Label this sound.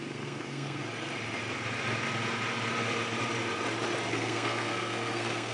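car engine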